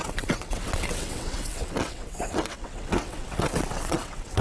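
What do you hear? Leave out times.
Crunching of ice mixed with matcha powder being chewed, close to the microphone: rapid, irregular sharp crackling crunches.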